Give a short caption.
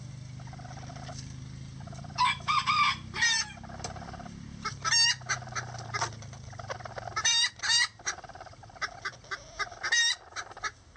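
Old English Game bantam roosters and a hen clucking low and steadily, broken by about a dozen short, loud calls.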